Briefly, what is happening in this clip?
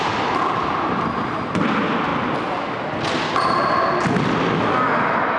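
Racquetball rally: the hollow ball cracks against racquets, walls and the hardwood floor at irregular intervals, many times over, with short high sneaker squeaks on the wooden floor between the hits.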